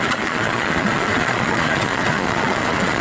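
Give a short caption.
Engine of a large antique Minneapolis tractor running as it drives past.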